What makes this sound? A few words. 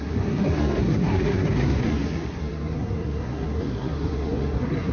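ocean waves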